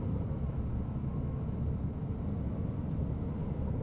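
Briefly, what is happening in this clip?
Caterpillar C13 six-cylinder diesel of a NABI 416.15 transit bus, heard from the rear of the cabin while the bus is driven.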